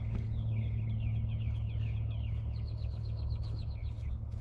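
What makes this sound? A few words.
animal calls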